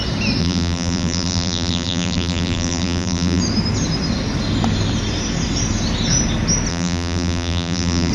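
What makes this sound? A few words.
birds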